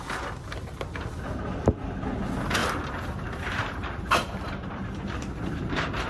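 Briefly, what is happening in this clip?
Paper shooting target crinkling and rustling as it is handled close by.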